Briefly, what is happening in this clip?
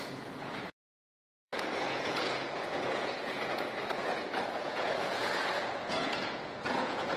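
Skateboard wheels rolling over concrete bowls and transitions, a continuous rolling noise broken by frequent sharp clacks and knocks of boards and trucks striking the concrete.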